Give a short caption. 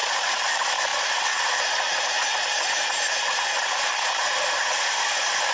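SeeMeCNC Orion Delta 3D printer running a print, its motor and fan noise sped up tenfold into a steady high-pitched whirring, with tones that shift up and down as the head moves.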